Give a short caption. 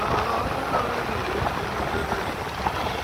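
Steady rushing noise of a moving scooter: wind buffeting the microphone over the engine and tyre noise on a wet road.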